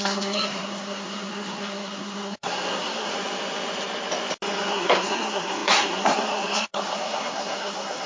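A steady low hum with a few short, sharp clicks. The hum cuts out completely three times, each time for a moment.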